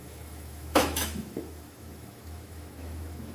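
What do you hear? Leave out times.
Perforated steel ladle clinking against a kadai.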